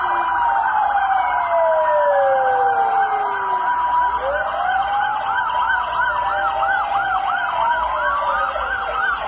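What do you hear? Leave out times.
Several emergency-vehicle sirens sounding at once and overlapping.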